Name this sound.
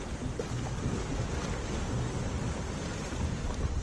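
wind and surf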